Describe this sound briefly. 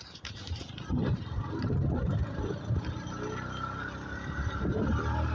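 A vehicle's engine running as it drives along, with irregular knocks and thumps over the road.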